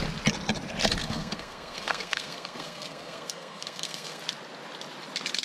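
Dry twigs and brush crackling and snapping in quick irregular clicks as someone pushes through a dense thicket on foot, with a low rumble in the first second and a half.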